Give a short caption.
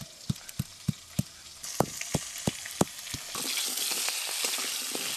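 Stone pestle knocking on a stone grinding slab as it crushes ginger and garlic.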